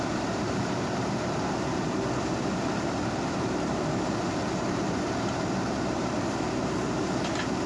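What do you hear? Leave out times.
JCB 3DX backhoe loader's diesel engine running steadily while its rear backhoe arm digs the bank.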